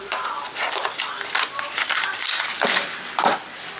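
Cardboard and plastic phone packaging being handled: a run of irregular clicks, scrapes and rustles as the inner tray and paper inserts are lifted out of the box.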